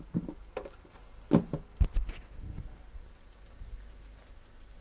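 Silicone spatula scraping and knocking against a nonstick kadhai as sliced onions are stirred while frying in oil: several short knocks in the first half, the loudest about one and a half to two seconds in, then quieter stirring.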